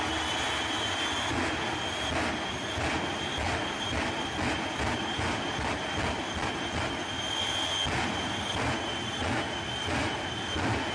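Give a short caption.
Jet-powered show truck's jet engine running with a steady high whine under a heavy roar, as its stacks fire bursts of flame.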